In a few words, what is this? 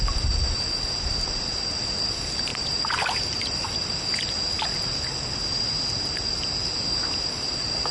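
water splashing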